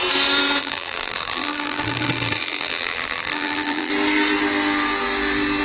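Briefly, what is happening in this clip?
Handheld electric cloth cutter running through fabric: a motor whine whose pitch shifts slightly as it cuts, over a loud hiss.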